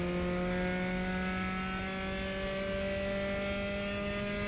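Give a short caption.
Spec Racer Ford Gen3's four-cylinder engine at racing speed, heard from the cockpit over wind rush.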